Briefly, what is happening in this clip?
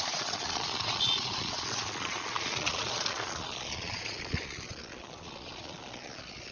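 A thick stream of water pouring and splashing onto waterlogged ground in a steady rush.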